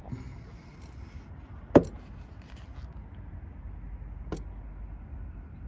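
A sharp knock about two seconds in and a lighter click about two and a half seconds later, over a low steady rumble.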